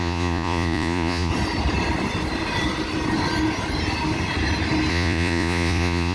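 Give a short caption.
Union Pacific double-stack intermodal freight cars rolling past: a steady rumble and clatter of wheels on rail, with a continuous high-pitched squeal from the wheels.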